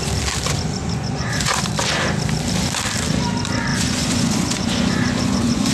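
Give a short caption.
Hands crushing dry, dusty dirt clods: irregular gritty crunches and cracks as the lumps break, with soft crumbling as loose dirt sifts through the fingers.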